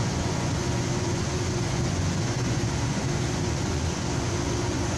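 Maple sap evaporator running at the boil: a steady, loud machinery noise with a low hum and a faint steady tone that do not change.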